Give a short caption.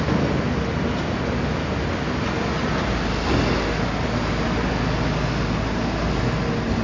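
Caterpillar 340F long-reach excavator's diesel engine and hydraulics running under work.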